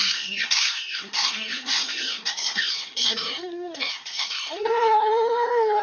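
A Vizsla chewing a squeaky toy, making it squeak rapidly over and over while he whines. About five seconds in he breaks into one long howl that dips slightly in pitch near the end.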